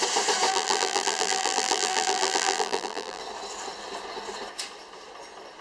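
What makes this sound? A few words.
steam sawmill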